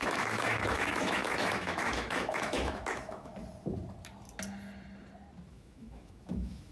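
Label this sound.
audience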